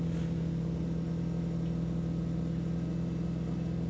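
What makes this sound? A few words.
car engine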